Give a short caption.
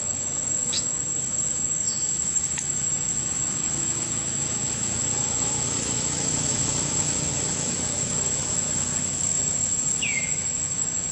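Steady high-pitched insect drone.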